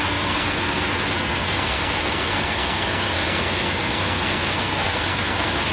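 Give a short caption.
Dragster engine idling steadily in the pits during a warm-up, a loud, even, low rumble.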